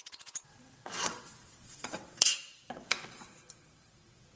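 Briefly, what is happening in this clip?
Hand file rasping across the edges of a small wooden plane crosspin in rapid short strokes, beveling and rounding over its tips.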